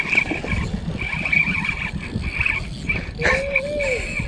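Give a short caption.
Spinning reel being cranked, its gears whirring in short runs over wind and handling noise.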